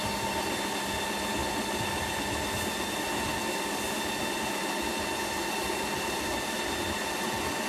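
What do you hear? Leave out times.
Ninja Creami ice cream maker running its mix-in cycle: a steady motor whine over a rough churning as the blade works peach-ring candy pieces into the frozen ice cream.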